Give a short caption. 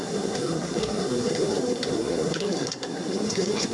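Tram running along street track, heard from on board: a steady rumble of steel wheels on rail with scattered sharp clicks.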